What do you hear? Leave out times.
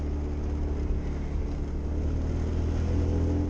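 Motorcycle engine running steadily while riding, a continuous low drone mixed with wind and road noise on the microphone.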